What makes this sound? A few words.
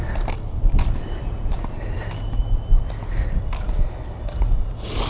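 motorised shoes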